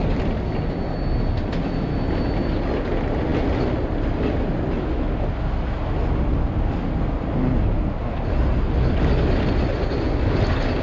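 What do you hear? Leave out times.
Inside a moving city bus: steady low engine rumble and road noise.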